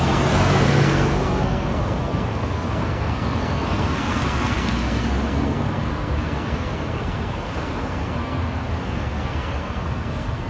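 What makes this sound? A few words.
traffic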